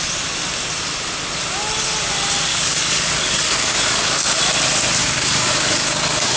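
Outdoor background noise with a steady low motor hum and faint distant voices. A brief faint call sounds about one and a half seconds in, and a sharp click about four seconds in.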